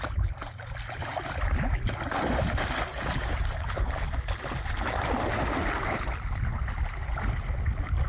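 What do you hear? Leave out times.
A hooked rohu splashing and thrashing in shallow water while it is fought on rod and reel.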